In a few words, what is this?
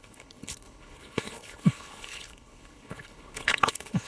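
mud squelch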